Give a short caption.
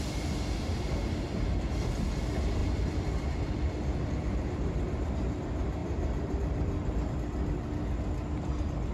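Two coupled Class 456 electric multiple units pulling away from a platform. A steady electrical hum gives way, late on, to a whine that rises in pitch as the train gathers speed, with wheels clicking over the track.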